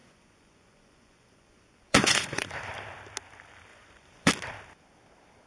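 Rifle fire from a .22-250 Savage Model 110 into a row of water-filled bottles: a sharp bang a little over one and a half seconds in, followed by a spattering, clattering tail, then a second sharp bang a couple of seconds later.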